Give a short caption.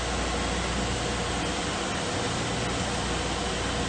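Interior running noise of an automated airport people-mover tram gliding along its elevated guideway: a steady low hum and rumble from the cabin.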